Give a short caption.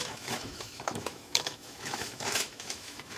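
Scattered crinkles and crunches from a Doritos bag and a tortilla chip as a cat bites and noses at it.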